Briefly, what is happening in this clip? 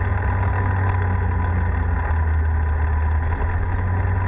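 Engine of a Polaris RZR four-seat side-by-side running at a steady cruising speed while driving. A loud, even low drone that holds its pitch throughout.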